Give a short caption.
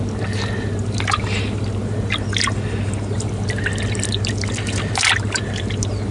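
Water splashing and dripping as a hand moves a goldfish about in shallow pond water: scattered small drips and splashes.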